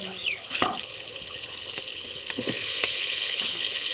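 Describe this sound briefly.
Oil and spices sizzling steadily in a clay pot over a wood fire.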